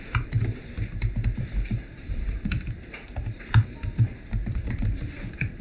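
Computer keyboard typing: faint, irregular keystroke clicks as a short line of text is typed.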